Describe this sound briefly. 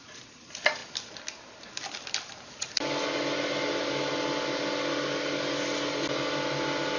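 A few light clicks.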